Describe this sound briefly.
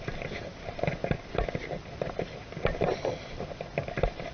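Footsteps of a person walking over rough ground: irregular thumps.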